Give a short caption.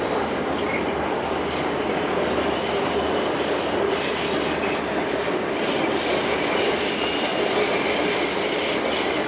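Indian Pacific passenger train running through a curved cutting.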